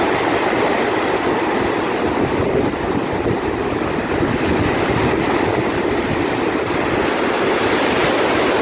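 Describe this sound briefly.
Ocean surf breaking and washing up a sandy beach, a steady rushing wash of waves.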